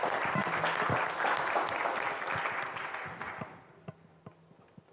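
Audience applauding, dying away about four seconds in, followed by a few faint scattered taps.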